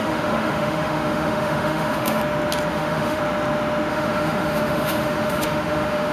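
A whittling knife paring wood, heard as a few faint, sharp clicks as chips are cut, over a steady hum with one held tone.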